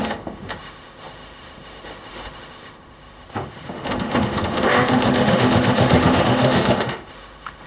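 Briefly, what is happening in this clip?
Black domestic sewing machine stitching a zipper into quilted fabric, running in three bursts.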